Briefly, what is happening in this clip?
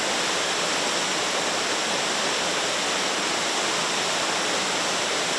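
A 25 m waterfall pouring in heavy flow: a steady, even rush of falling water and spray.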